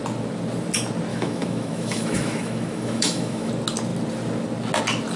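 Fork scooping salad from a plastic container, with a few sharp scattered clicks and faint chewing.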